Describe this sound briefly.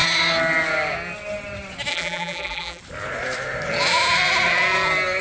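Flock of ewe lambs bleating, several calls overlapping.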